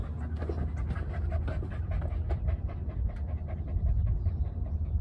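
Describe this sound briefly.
Shiba Inu panting quickly and faintly, short breaths in an even rhythm.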